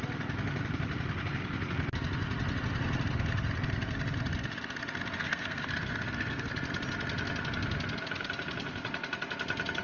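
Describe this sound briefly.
Single-cylinder diesel engine of a two-wheel walking tractor running under load while pulling a loaded trailer, with a fast, even chugging beat.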